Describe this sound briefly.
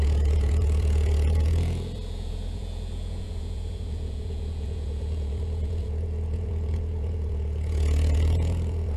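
International Harvester TD-6 crawler dozer's engine running under load while pushing snow with its blade.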